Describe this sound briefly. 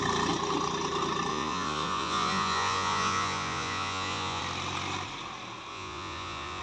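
Swaraj tractor's diesel engine running under load, pulling a loaded trolley stuck in mud.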